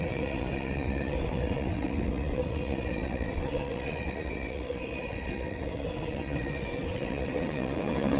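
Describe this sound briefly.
Freight cars rolling past on the rails: a continuous steel-wheel rumble that swells and eases as cars go by, with a thin steady squeal from the wheels.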